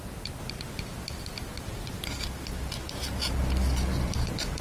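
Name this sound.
scratching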